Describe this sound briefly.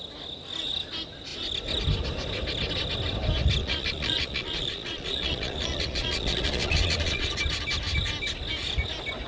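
Crickets chirring in a steady, high, finely pulsed chorus.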